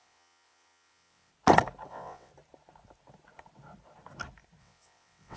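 Band-powered speargun fired underwater: one sharp, loud crack about one and a half seconds in as the rubber bands release the shaft into a fish, followed by scattered knocks and rattles of the shaft and shooting line.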